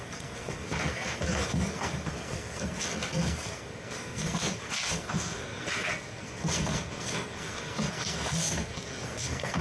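A cat scrabbling about inside a cardboard box: irregular scuffs, scratches and taps of paws against the cardboard.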